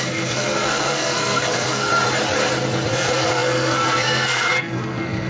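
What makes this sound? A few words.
power tool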